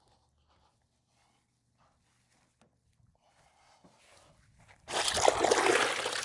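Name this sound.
wash mitt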